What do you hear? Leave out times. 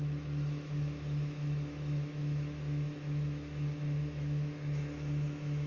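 Yamaha 242 jet boat's engines running under way.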